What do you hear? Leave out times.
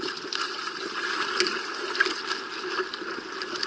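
Water sloshing and gurgling against a kayak's hull, with scattered small splashes.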